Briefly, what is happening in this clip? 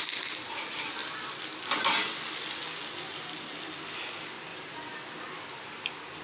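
A spatula knocking and scraping against a flat pan a handful of times.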